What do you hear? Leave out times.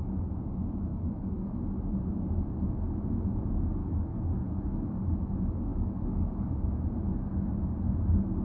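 Steady low rumble of a car driving on a city expressway: tyre and engine noise, muffled and heard from inside the cabin.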